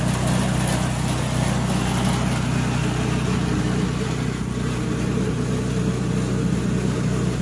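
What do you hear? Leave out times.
Wood-Mizer LT10 portable bandsaw mill's gasoline engine running steadily at an even speed.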